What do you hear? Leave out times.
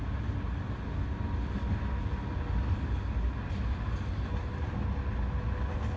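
Cab of a BB 7200 electric locomotive under way: a steady low rumble of the running gear on the track, with a faint whine that slowly climbs in pitch as the train gathers speed. Now and then there is a brief click.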